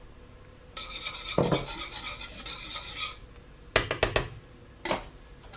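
Wire whisk stirring fast in a large pot of boiling broth, rattling against the metal for about two seconds, then a handful of sharp metal clicks and taps on the pot.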